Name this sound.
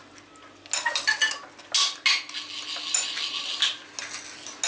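spoon in bowl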